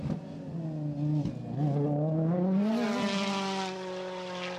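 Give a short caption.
Rally cars driven flat out on a tarmac stage, one after another. Each engine revs up and drops back through quick gear changes, over and over.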